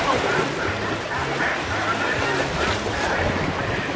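Steady ambience aboard an open water-ride boat: the wash of water and wind on the microphone over a low, uneven hum.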